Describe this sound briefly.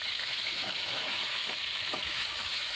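Raw pork belly pieces dropping into hot oil in a wok and sizzling.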